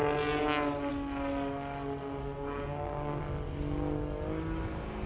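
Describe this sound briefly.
Four Pitts Special aerobatic biplanes flying in formation: their piston engines and propellers drone together, the pitch rising and falling as they manoeuvre.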